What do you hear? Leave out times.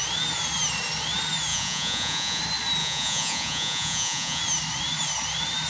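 High-speed dental handpiece whining continuously as its bur cuts depth grooves into the lingual cusp of a typodont premolar during a crown preparation.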